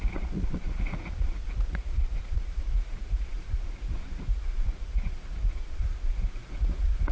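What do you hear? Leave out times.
Low, irregular rumbling of wind buffeting and ride vibration on the microphone of a camera carried on a mountain bike rolling along a paved road.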